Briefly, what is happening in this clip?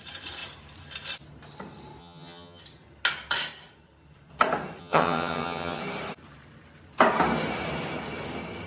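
Steel lifting chain and metal lathe parts clanking and clinking in an irregular series of sharp knocks.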